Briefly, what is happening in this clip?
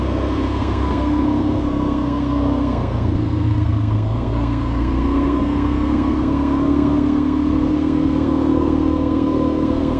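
Suzuki DR-Z400S's single-cylinder four-stroke engine running steadily as the bike is ridden.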